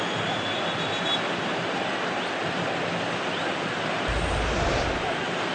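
Stadium crowd noise from a football broadcast: a steady din from the stands, with a brief low rumble about four and a half seconds in.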